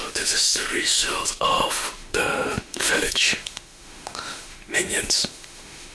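A person whispering close to a microphone in short breathy phrases. The whispering thins out and grows fainter after about three and a half seconds.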